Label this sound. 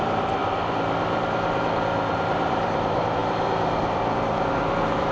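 machinery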